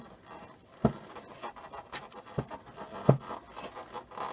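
Metal spoon digging and scraping inside a hollowed-out lime to break up the pulp, soft scratching broken by a few sharp clicks.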